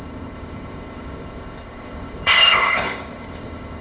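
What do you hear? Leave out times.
Heritage Steel 5-quart stainless-steel sauté pan knocking and scraping on the gas stove's grate as it is shifted and set down.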